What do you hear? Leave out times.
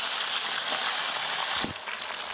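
Fish steaks deep-frying in hot oil.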